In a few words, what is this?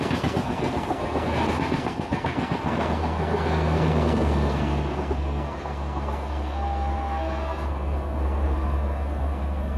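train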